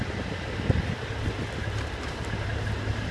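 Heavy wrecker trucks' diesel engines running steadily with a low hum, and a single brief knock about half a second in.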